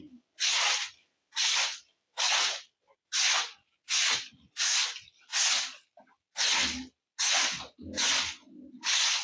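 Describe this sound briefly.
Broom sweeping water across a wet concrete pig-pen floor.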